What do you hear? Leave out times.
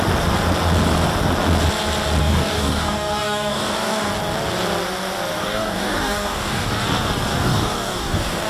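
DJI quadcopter's motors and propellers whining, heard from its own onboard camera, the pitch rising and falling as the throttle changes.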